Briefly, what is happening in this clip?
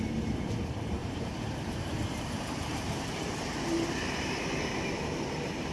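Diesel commuter railcar pulling in alongside the platform, its engine running and wheels rolling on the rails.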